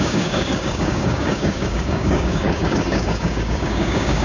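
Tamiya Bullhead RC monster truck driving over loose gravel, its tyres crunching and crackling through the stones.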